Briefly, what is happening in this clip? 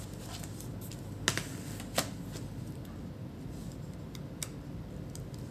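Small clicks and taps of plastic and metal laptop parts being handled as the motherboard and its cable connectors are worked loose.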